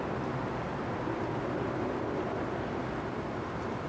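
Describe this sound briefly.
Outdoor background noise: a steady rumble.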